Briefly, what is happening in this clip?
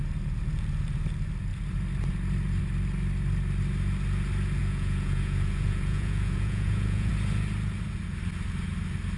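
Motorcycle engine running steadily at road speed, heard from a camera mounted on the bike.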